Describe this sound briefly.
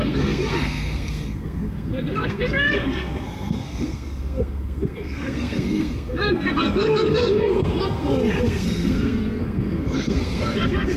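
Distant shouts and calls from players and spectators at an outdoor football match, coming in short bursts over a steady open-air background, with a few sharp knocks in between.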